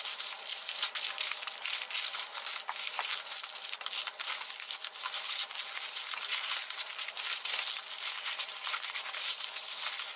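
USPS Priority Mail padded flat rate envelope crinkling and rustling without a break as rolled denim jeans are pushed into it by hand.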